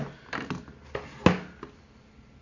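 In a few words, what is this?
key clicks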